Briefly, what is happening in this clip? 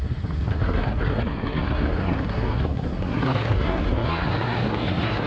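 Wind rushing and buffeting over the microphone of a camera on a moving motorcycle.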